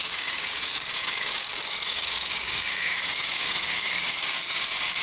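Handheld electric polisher running steadily, its pad buffing a gloss-black painted trim panel: a loud, even whirring hiss with a faint motor whine.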